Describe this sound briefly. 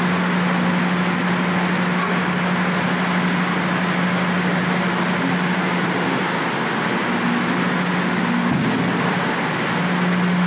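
Steady drone of industrial plant machinery.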